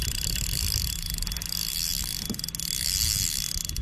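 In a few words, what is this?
fishing reel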